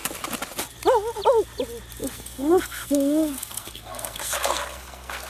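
Domestic ducks being grabbed and handled: a string of short rising-and-falling calls between about a half and three and a half seconds in, with wing flapping and rustling.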